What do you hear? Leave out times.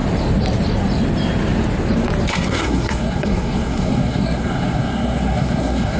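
Steady, high-pitched insect chirring. A few short clicks break through.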